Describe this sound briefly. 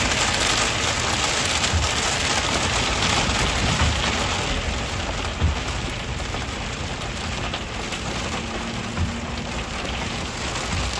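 Heavy rain pouring down, with a low rumble underneath and a few sharp thuds scattered through it.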